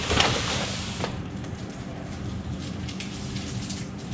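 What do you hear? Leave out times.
Cut packaging being handled and dropped into a trash can: a couple of knocks and a short crinkly rustle early.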